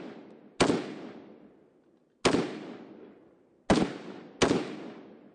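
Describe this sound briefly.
Rifle shots on a firing range, about ten in all. They come singly and in quick pairs, each sharp crack trailing off in a long echo.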